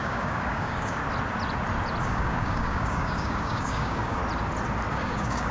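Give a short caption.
Outdoor ambience: many small birds chirping in quick, scattered short notes over a steady background hiss.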